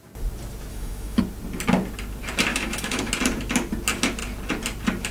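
Cable-set connector and its metal clip being plugged into the socket of a Sewerin UT 9000 generator: an irregular run of small clicks and metallic rattles over a low steady hum.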